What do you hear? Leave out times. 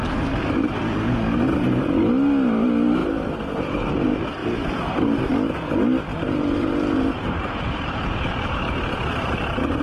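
300 cc two-stroke enduro motorcycle engine ridden on a dirt trail, revving up and falling back over and over as the throttle is worked, heard close up from a helmet camera.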